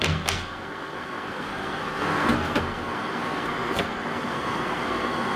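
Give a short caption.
WMF Küchenminis food dehydrator's fan running with a steady hum, while plastic drying trays are stacked and apple slices laid on the mesh.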